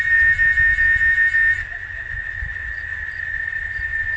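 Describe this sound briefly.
Cicada singing.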